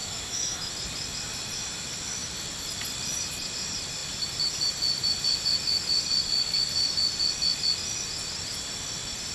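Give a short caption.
Insects chirping outdoors.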